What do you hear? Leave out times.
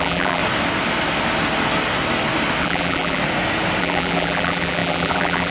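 Pratt & Whitney PT6 turboprop engine running on the ground, a steady turbine whine of several high tones over a broad rush of propeller and exhaust noise.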